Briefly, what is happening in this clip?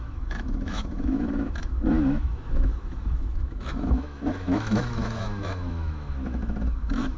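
Dirt bike engine heard from on the bike, revving up and falling back again and again as the rider works the throttle and gears over rough trail, with frequent knocks and rattles from the bike over bumps.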